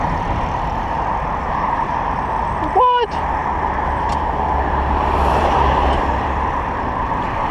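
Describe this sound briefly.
Road traffic: motor vehicles passing, their engine noise swelling and fading in several waves, with a few short voice-like calls in between.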